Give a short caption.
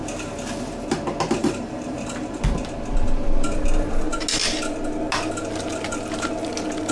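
A long metal spoon stirring boiling wort in a Grainfather's stainless steel kettle, clinking and scraping against the sides.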